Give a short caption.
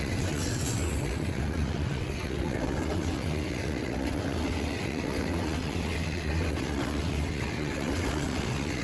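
Double-stack intermodal well cars of a Canadian National freight train rolling past at speed, with a steady rumble and clatter of steel wheels on rail.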